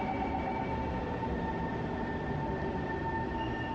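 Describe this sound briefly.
SMRT C151 metro train running into an underground station and slowing to a stop, with a steady rumble and hum.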